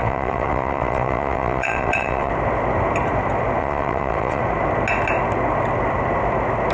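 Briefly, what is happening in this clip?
Close-up eating sounds: scattered sharp clicks and wet smacks from chewing and a fork against a glass dish, over a steady background hiss.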